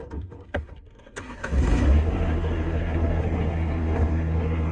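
A John Deere 1023E's three-cylinder Yanmar diesel is started: a few light clicks, then a brief crank and the engine catches about one and a half seconds in and settles into a steady idle.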